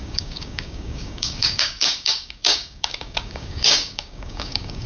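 Num Noms mystery-pack boxes being handled and opened by hand: a run of about eight sharp clicks and snaps of the packaging, the loudest near four seconds in.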